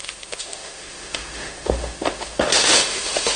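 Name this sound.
plastic wrap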